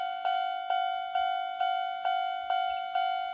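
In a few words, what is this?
crossing bell, train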